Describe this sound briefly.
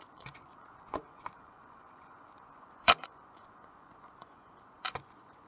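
Birds pecking and cracking seed at a feeder.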